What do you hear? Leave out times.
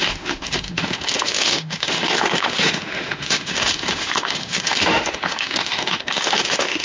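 Crinkly plastic wrapper of a snack packet's card sleeve being pulled and torn open by hand: an irregular run of crackling.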